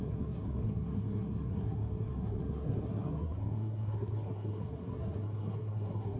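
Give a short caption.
Cummins ISL9 diesel of a 2010 NABI 40-SFW transit bus, heard from aboard, running with a steady low drone.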